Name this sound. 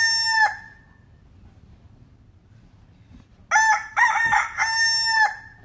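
rooster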